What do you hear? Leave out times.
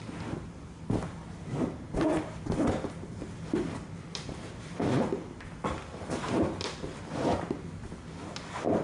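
Nike Air Force 1 sneakers stomping and treading on a plush stuffed dinosaur lying on a wooden floor.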